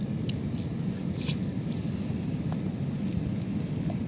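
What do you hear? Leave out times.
Steady low rumble of wind buffeting the microphone, with scattered sharp clicks as hands work at the rock.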